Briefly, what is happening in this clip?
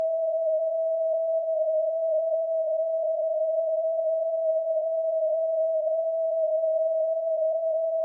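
A 639 Hz pure sine tone held steady and unbroken at one pitch and level.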